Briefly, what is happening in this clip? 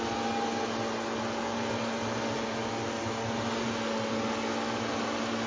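Two-stroke engine of a backpack mist blower running steadily at high throttle while spraying mosquito treatment.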